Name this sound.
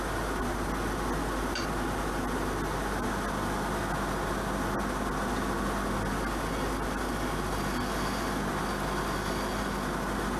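wood lathe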